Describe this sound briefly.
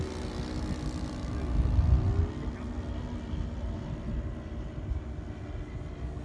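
Engines of radio-controlled model warbird planes droning overhead, a steady buzzing hum that drifts slightly in pitch as the planes move around the sky.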